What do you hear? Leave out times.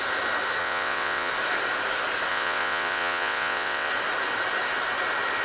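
Handheld hair dryer blowing steadily as long wet hair is dried: an even rush of air with a faint steady whine.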